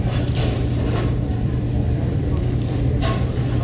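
Steady low hum of a fast-food dining room, with three brief rustles of paper as a breakfast sandwich is handled and eaten over its wrapper.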